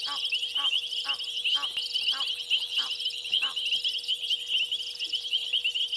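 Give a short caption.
Night chorus of insects and frogs at a waterhole: a dense, continuous high trilling.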